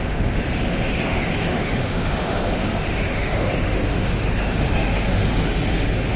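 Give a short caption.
Steady outdoor background noise with a constant high-pitched insect buzz.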